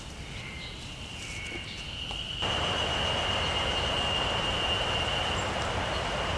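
Summer forest ambience: a steady high insect drone with a few short bird chirps. About two and a half seconds in it turns suddenly louder, the drone brightening over a broad hiss, and it then holds steady.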